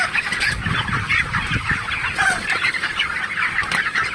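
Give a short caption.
A large flock of 27-day-old broiler chickens clucking and cheeping all together, a dense continuous chatter of many overlapping short calls.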